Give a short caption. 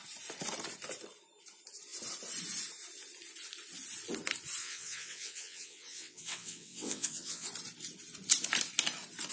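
Paper and card rustling and crinkling as folded panels of a paper gift box are opened and handled, with scattered small taps and clicks.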